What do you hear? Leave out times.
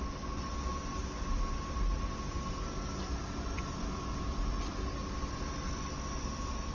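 A steady machine hum with a constant thin whine over it, and gusty low rumble on the microphone.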